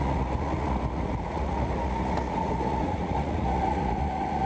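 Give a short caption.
Sodi racing kart's engine running hard, heard onboard, its whining note falling and rising as the kart slows for corners and accelerates out of them, over a constant low rumble from the kart on the track.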